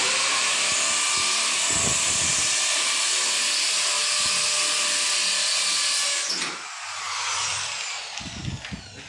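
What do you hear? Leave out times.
Corded electric drill boring a hole into the wall at the edge of a mirror frame, to mount the mirror.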